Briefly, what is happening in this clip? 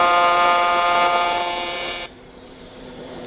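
AC TIG welding arc on aluminium, set to 175 Hz AC frequency on a Longevity Tigweld 200EX, giving a steady high-pitched buzz.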